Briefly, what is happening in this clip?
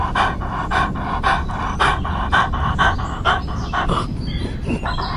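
A dog lapping water.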